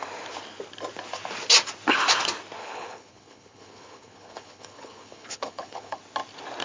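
Plastic sealant cartridge crackling and clicking in the hand as sealant is pressed out of its nozzle around a plastic duct flange, in two spells of irregular clicks, with a couple of louder clacks about one and a half seconds in.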